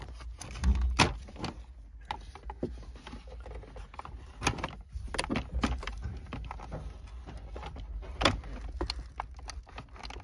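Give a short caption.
Irregular plastic clicks, knocks and rattles of wiring connectors being unplugged and dashboard console trim being worked loose.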